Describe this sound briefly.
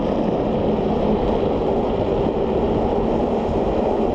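Unpowered speed trike rolling fast downhill on asphalt: a steady rush of wheel roar and wind noise.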